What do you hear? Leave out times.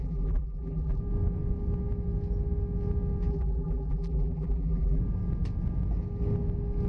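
Airbus A320 cabin noise during the landing rollout, heard over the wing: a steady low rumble from the wheels and airflow, with a steady engine hum and scattered light knocks.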